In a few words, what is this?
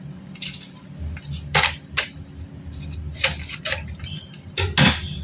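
plastic packet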